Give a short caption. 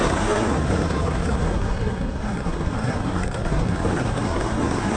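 138 bhp Caterham Roadsport's engine running hard at speed, heard from inside the open cockpit with heavy wind noise over the microphone.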